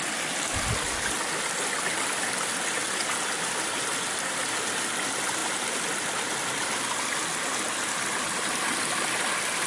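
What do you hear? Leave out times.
A shallow, rocky mountain stream flowing over stones and small riffles, a steady, even rush of water.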